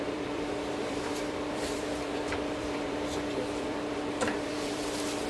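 Steady machine hum, like a fan or air conditioner running, holding a few fixed tones, with a few faint clicks and a small knock about four seconds in.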